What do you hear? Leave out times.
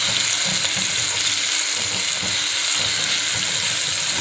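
Dry mackerel pieces sizzling steadily in hot oil in a stainless steel pan, with a metal spatula now and then knocking and scraping against the pan as the fish is turned.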